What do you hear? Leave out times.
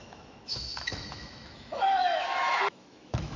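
Table tennis rallies.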